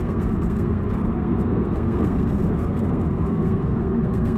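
In-cabin engine and road noise of a Toyota 86/Subaru BRZ driving at moderate throttle, its warmed-up stock 2.0-litre flat-four running steadily.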